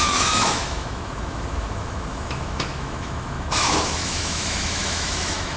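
Hissing, once at the start and again just before three and a half seconds in, with a falling tone in the second, over a low steady hum and a couple of faint clicks.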